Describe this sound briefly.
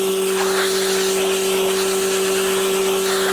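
Pressure washer running steadily, a constant pump hum under the hiss of the high-pressure water spray.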